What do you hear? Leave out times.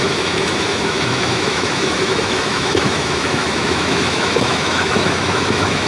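Narrow-gauge steam train hauled by NG G16 Garratt locomotive No. 87 running in the distance.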